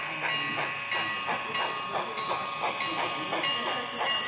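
HO scale model of Union Pacific FEF-3 4-8-4 steam locomotive No. 8444 running past with its passenger train: an even beat of about three strokes a second over a steady thin whine, with a short hiss near the end.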